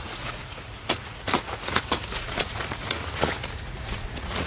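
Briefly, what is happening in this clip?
Broccoli plants being harvested by hand: large leaves rustling and crackling, with irregular sharp snaps as the stalks are cut with a knife.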